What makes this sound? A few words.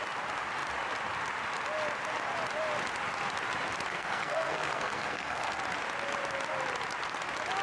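audience applause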